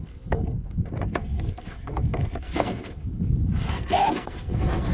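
Kayak seat straps and plastic clasps being handled and fastened, with irregular rubbing and scraping against the kayak and a few sharp clicks.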